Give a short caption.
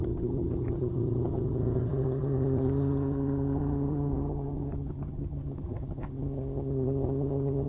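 Honda CBX750 cafe racer's inline-four engine running at a steady cruising pitch on the move, the note stepping up and down several times as the revs change.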